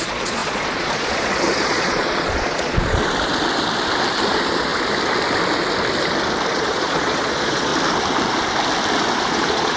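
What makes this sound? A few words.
river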